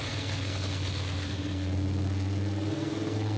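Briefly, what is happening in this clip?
Chevrolet 602 crate small-block V8 in a dirt modified running on a chassis dyno.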